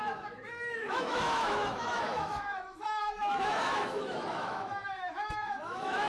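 Loud chanted shouting of voices over a public-address system, with several drawn-out calls.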